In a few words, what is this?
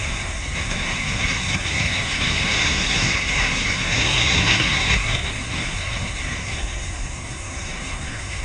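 skis on snow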